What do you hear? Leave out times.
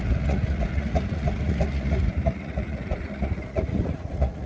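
Steam engines running with a steady, rhythmic exhaust chuff: a 10 hp Marshall and Sons portable steam engine and a small vertical steam engine.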